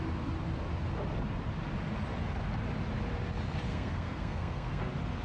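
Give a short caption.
Caterpillar hydraulic excavator's diesel engine running steadily as a low rumble, with a few faint knocks as the bucket works the rock and dirt.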